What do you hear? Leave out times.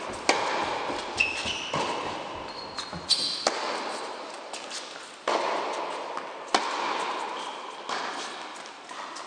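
Tennis rally on an indoor hard court.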